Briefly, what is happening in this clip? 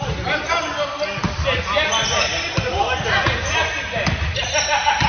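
Basketball thudding on a hardwood gym floor and players' feet running during a pickup game, with the players' shouting voices. Everything echoes in a large gymnasium.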